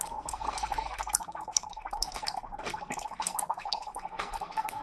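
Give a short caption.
Dry ice in a glass dish under a bamboo mat making a steady buzzing hum as it sublimates, with scattered crackles and ticks.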